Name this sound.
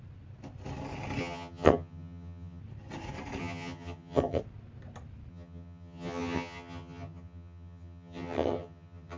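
craft knife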